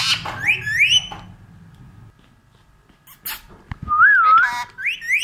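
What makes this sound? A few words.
parakeet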